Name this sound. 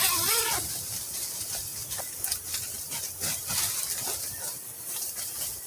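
dog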